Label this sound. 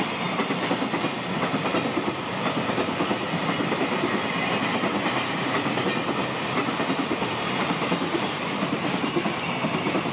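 freight train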